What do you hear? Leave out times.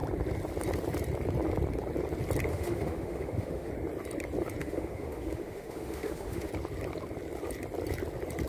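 Shallow seawater lapping and sloshing against the rocks at the shoreline, a steady, irregular wash with small splashes.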